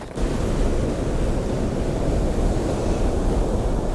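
Ocean surf breaking on a sandy beach, with wind buffeting the microphone: a steady rushing with a heavy low rumble that comes in abruptly about half a second in.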